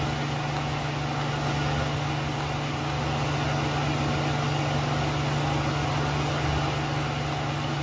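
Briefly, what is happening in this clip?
A steady mechanical hum with a strong low tone and an even hiss throughout, with no distinct clock ticks standing out.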